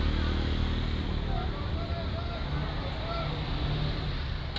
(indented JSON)
{
  "title": "Ln., Yumin St., North Dist., Tainan City - Outdoor market",
  "date": "2017-02-18 10:44:00",
  "description": "Outdoor market, Traffic sound, Sellers selling sound",
  "latitude": "23.00",
  "longitude": "120.20",
  "altitude": "21",
  "timezone": "GMT+1"
}